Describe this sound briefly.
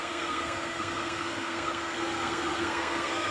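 Rotary bored-piling rig working.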